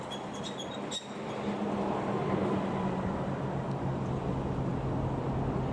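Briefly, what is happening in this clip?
Fokker 50 twin turboprop flying low on landing approach, its propellers and engines droning steadily, with a sweeping whoosh as it passes overhead.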